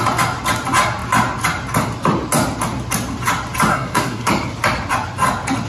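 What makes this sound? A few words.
draw knife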